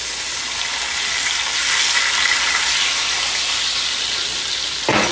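Beef chuck roast sizzling steadily in hot olive oil in a Dutch oven, a little louder in the middle. A short knock comes about five seconds in.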